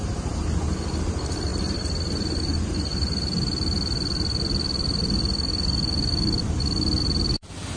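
An insect's steady, high-pitched trill, broken by a few short pauses, over low outdoor background noise; it cuts off suddenly near the end.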